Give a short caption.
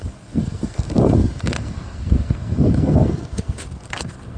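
Muffled rubbing and bumping of hands on a tablet's microphone as it is swung about, in irregular bursts with a few sharp clicks.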